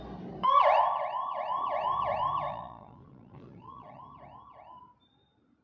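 Fire engine siren sounding in a fast yelp, rapid up-and-down sweeps about four a second. It starts abruptly about half a second in, is loud for a couple of seconds, drops lower, and cuts off about four and a half seconds in.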